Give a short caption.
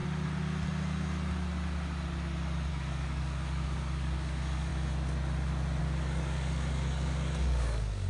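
Farmall Cub tractor's small four-cylinder flathead engine running steadily at a low, even speed.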